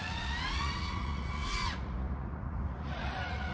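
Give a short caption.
Emax Eco II 2306 2400kv brushless motors and props on a freestyle FPV quadcopter whining in flight, heard from the onboard camera. The whine swings up and down in pitch with throttle.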